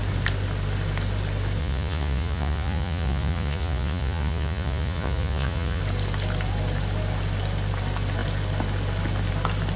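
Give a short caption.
Chicken wing pieces deep-frying in a pan of hot oil with freshly added pandan leaves and smashed garlic: a steady bubbling sizzle with scattered small pops and crackles.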